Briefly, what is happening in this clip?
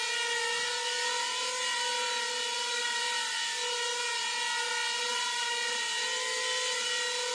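Small coaxial-rotor copter's motors and stacked rotors whining steadily in flight: a loud, dense, high whine of many tones.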